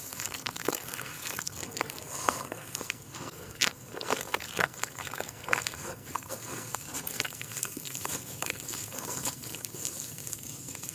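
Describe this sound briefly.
Dry clay chunks crumbling and squeezing between wet hands, with gritty crumbs dropping and splashing into a basin of muddy water.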